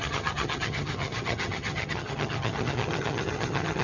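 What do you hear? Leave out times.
Fruit being grated by hand on a flat stainless-steel grater: a quick, even run of rasping strokes.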